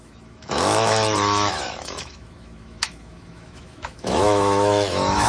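Milwaukee M18 Hatchet battery pruning saw spinning up with a quickly rising whine, running for about a second and winding down. About four seconds in it spins up again and runs steadily as it cuts into a log, and a second steady motor tone joins near the end.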